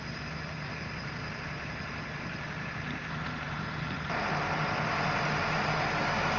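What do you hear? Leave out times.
A vehicle engine running steadily.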